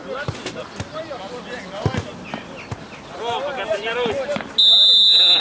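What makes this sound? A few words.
whistle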